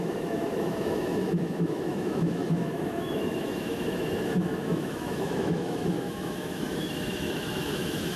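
JR 289 series limited-express electric train moving along the platform track: a steady rumble of wheels on rails with faint high wheel squeal.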